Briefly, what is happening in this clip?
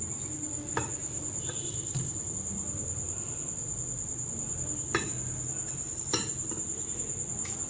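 A cricket chirping as a steady, high, fast-pulsing trill. A few light knocks of a grinder jar against a glass bowl as beaten egg and sugar is poured out.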